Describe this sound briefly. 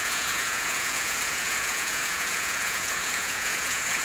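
A steady, even hiss that runs unchanged, with no distinct knocks or other separate events.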